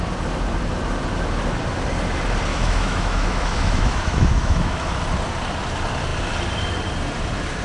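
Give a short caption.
Street traffic.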